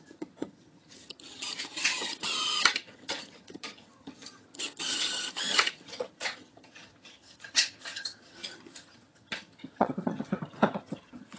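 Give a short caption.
Wood screws being driven into pine boards with a hand screwdriver: scattered light clicks, knocks and metal clinks.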